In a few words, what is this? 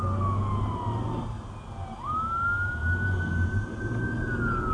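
siren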